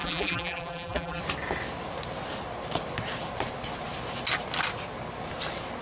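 Scattered light clicks and taps as card stock is handled and laid down on a craft mat.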